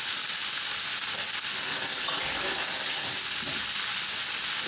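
Raw potato strips sizzling in hot sunflower oil and butter in an uncovered frying pan, frying rather than steaming. The sizzle is a steady hiss that turns briefly louder for about a second partway through.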